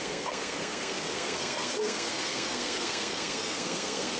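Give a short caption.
Turbulent water of the Swat River rushing.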